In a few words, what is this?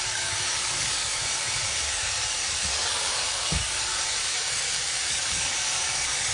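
hiss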